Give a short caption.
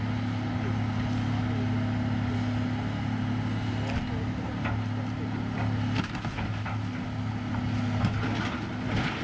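Tracked hydraulic excavator demolishing a building: its diesel engine runs with a steady hum while the bucket tears at the wall.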